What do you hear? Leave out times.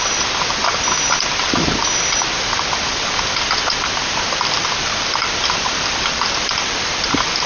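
Underwater ambience picked up by an action camera in its waterproof housing: a steady hiss dotted with irregular sharp clicks and crackles.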